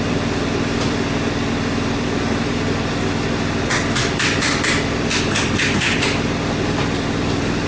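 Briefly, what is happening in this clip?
A steady low hum.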